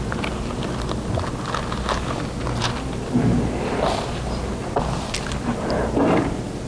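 Bible pages being leafed through at a lectern: soft paper rustles and a few sharp clicks, the sharpest in the second half, over a steady low hum.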